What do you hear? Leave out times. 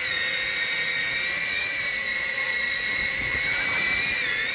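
Small hexacopter's motors and propellers whining steadily in flight, a stack of high tones whose pitch wavers and bends briefly now and then as the throttle changes.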